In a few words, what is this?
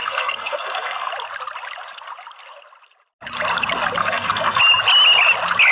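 flowing water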